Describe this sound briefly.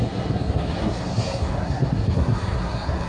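Airbus A340's four jet engines at takeoff power: a loud, steady jet rumble from the airliner as it finishes its takeoff roll, lifts off and climbs away.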